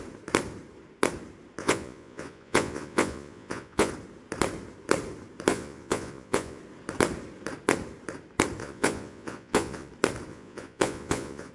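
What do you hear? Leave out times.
Aerial fireworks display.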